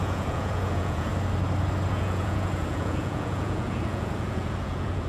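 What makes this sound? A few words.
locomotive engine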